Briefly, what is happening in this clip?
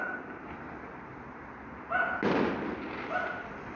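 Aerial firework shells bursting.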